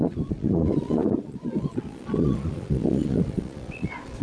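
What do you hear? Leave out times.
Six-week-old Australian Shepherd puppy yipping and whimpering in short, repeated calls.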